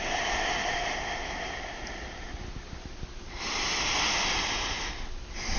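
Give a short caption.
A man breathing deeply and audibly through the nose while holding a yoga pose: three long breaths with pauses between them.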